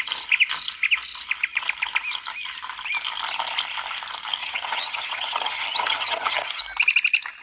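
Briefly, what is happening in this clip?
Small birds chirping and trilling over and over.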